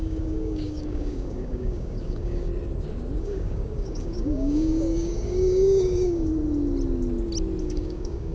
Unnamed Road, Louth, UK - grey seals soundscape ...
grey seals soundscape ... generally females and pups ... bird calls ... pied wagtail ... starling ... chaffinch ... pipit ... robin ... redshank ... crow ... skylark ... curlew ... all sorts of background noise ...
3 December 2019, ~10:00